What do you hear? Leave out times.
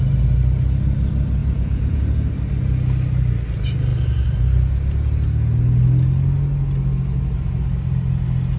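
Ford Mustang's engine and road noise heard from inside the cabin while driving: a steady low rumble that rises and falls a little in pitch.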